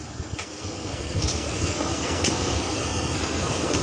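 A parked police car's engine idling, heard close to its front grille, with a few faint clicks over it.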